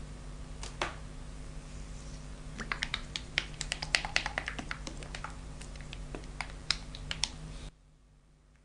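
A scattered series of light clicks and taps, thickest in the middle, from gloved hands handling a roll and utensils on a plastic serving tray. Under them runs a steady low hum that cuts off suddenly near the end.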